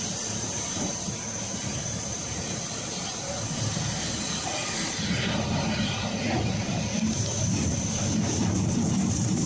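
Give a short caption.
Steam locomotive 35018, a rebuilt Bulleid Merchant Navy class Pacific, moving slowly past at close range, with a steady hiss of escaping steam and a high thin whine running throughout.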